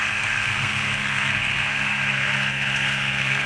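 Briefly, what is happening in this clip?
Electric masonry drill with a long bit boring into a ceramic-tiled wall, its motor running at a steady pitch.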